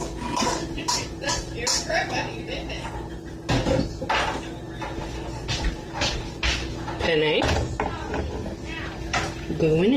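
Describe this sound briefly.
Clatter of cookware and utensils: irregular clinks and knocks against a pot and a large skillet, a few sharp ones standing out, as cooked penne is readied and tipped into the skillet.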